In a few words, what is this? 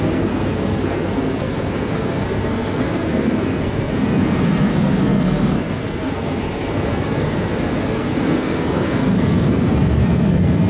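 ferry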